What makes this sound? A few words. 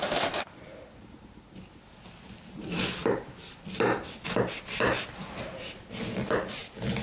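knife cutting cake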